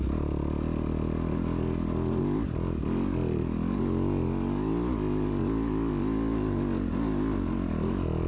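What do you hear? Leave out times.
Engine of the vehicle riding the race course, running continuously with its pitch rising and falling as the throttle changes.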